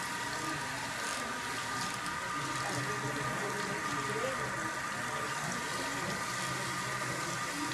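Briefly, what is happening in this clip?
Water running steadily from a salon backwash sink's hand sprayer as bleach is rinsed out of the hair.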